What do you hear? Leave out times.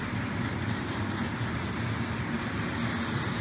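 Loaded coke train of Eas and Ealos open freight wagons rolling past as it departs, a steady noise of steel wheels running over the rails.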